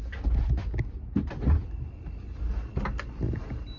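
Knocks and clicks of handling as a small household fridge's door is pulled open and an infrared thermometer is picked up, the loudest knock about two seconds in, over a steady low hum. A short high beep near the end.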